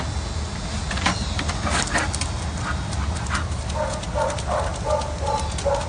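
A dog working at a plastic bucket with its mouth: irregular clacks, knocks and scrapes. In the last three seconds comes a run of short pitched squeaks, about three a second.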